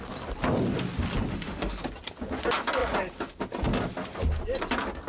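Rally car crashing and rolling, heard from inside the cabin: a run of irregular heavy thumps and crunches of bodywork striking the ground, with scraping and glass breaking, the hardest hit about four and a half seconds in.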